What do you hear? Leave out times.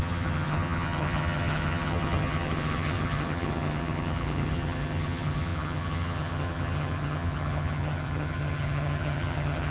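Diesel engines of heavy construction machinery running, a wheeled excavator and a site dumper, with the engine pitch shifting a few times.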